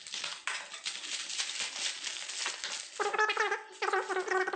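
A knife slitting a plastic courier mailer and the plastic film rustling and crinkling as it is pulled open. From about three seconds in, a high, wavering pitched voice or call comes in over it.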